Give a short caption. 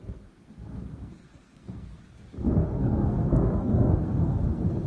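Thunder rolling in a thunderstorm.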